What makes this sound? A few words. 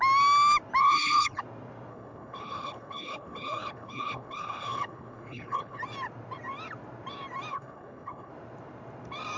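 peregrine falcon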